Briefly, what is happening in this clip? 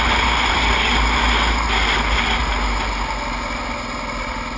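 Dirt bike's engine running while riding, with wind rumbling on the camera's microphone.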